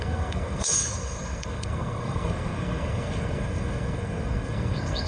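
A golf tee shot: one sharp, loud crack of club on ball about a second in, with a brief ringing after it. Near the end, a quick run of high bird chirps.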